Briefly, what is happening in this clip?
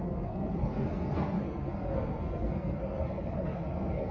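London Underground 1972 Stock train on the Bakerloo line accelerating.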